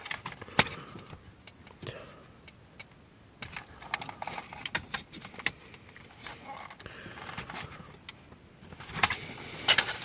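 Hard plastic transforming-robot toy in shuttle mode being handled and turned: faint scattered clicks and taps of its plastic parts, with a cluster of sharper clicks near the end as it is lifted and swung.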